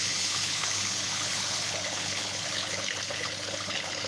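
A steady stream of water pouring into a clay cooking pot, splashing onto the fried spice paste and filling the pot.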